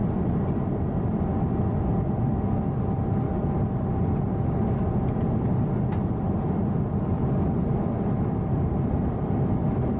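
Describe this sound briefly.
Boeing 777 cabin noise in cruise: a steady, even rush of airflow and engine noise, heaviest in the low end, with a faint steady whine above it.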